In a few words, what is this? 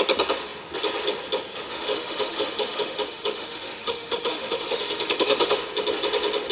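gunfire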